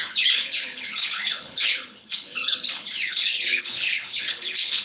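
Bengalese finches chirping: a busy, unbroken run of short, high calls, several a second.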